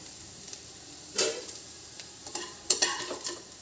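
Steel spoon scraping and knocking against a non-stick kadhai as fried bitter gourd rings are scooped out, over a faint steady sizzle of hot oil. The loudest scrapes come about a third of the way in and again a few times near three seconds.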